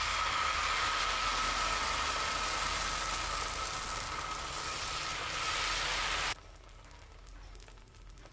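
Vegetable uthappam batter sizzling on a hot, oiled dosa tawa as it is poured and spread with a ladle: a steady hiss that cuts off abruptly about six and a half seconds in, leaving only faint clicks.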